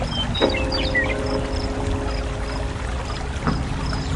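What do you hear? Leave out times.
Background ambience track.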